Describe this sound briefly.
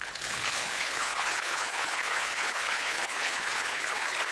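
Audience applauding.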